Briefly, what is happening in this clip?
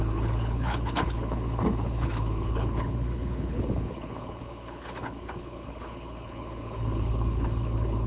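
Diesel engines of a JCB 3DX backhoe loader and a Mahindra tractor running steadily while the backhoe bucket tips soil into a steel tractor trolley, with scattered knocks of falling clods.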